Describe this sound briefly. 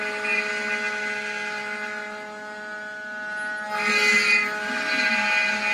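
CNC router spindle running steadily while its bit cuts a spiral pocket into a wooden board, a constant whine over cutting noise.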